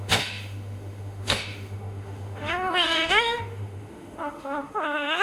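Indian ringneck parakeet calling: two sharp clicks, then two wavering, whine-like calls about two and a half and four and a half seconds in.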